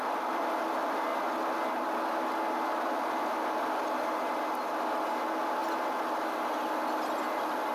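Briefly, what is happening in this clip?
Airliner cabin noise from a window seat on approach.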